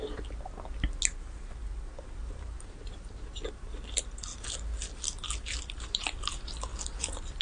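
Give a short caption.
Close-miked chewing and biting of a chocolate-glazed chocolate bread.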